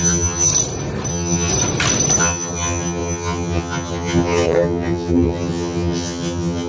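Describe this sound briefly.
11-week-old puppies playing and scuffling over toys.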